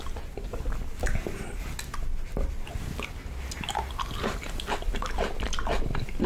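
Red grapes being bitten and chewed close to a microphone: irregular short wet clicks and crunches as the grapes are eaten.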